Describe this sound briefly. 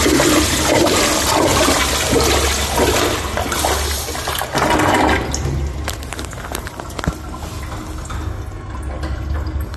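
Commercial flushometer toilet flushing.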